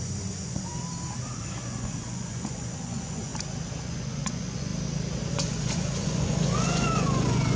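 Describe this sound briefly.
Outdoor forest ambience.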